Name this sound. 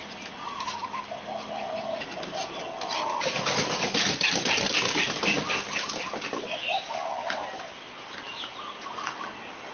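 pigeon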